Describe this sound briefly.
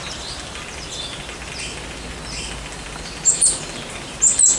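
Small birds chirping in short high notes.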